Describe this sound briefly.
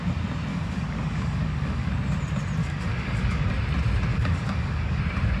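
Tram running on rails.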